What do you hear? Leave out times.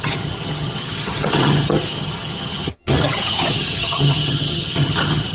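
Oil being scooped from a plastic bucket with plastic cups and poured into a stainless steel filler hopper. Scattered light knocks and clicks come from the scoops against the bucket and hopper.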